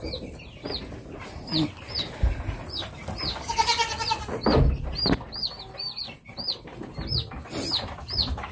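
A group of young Cornish cross meat chicks peeping over and over, short high chirps several a second. A goat bleats once briefly about three and a half seconds in, and there are a couple of low knocks around five seconds.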